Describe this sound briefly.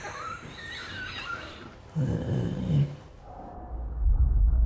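A person coughing and wheezing in short broken bouts.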